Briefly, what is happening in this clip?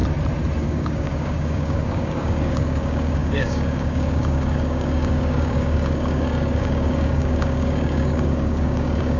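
Steady low hum of a slowly driven vehicle's engine and road noise. Two swells of rushing noise rise and fall.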